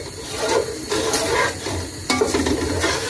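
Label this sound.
spoon stirring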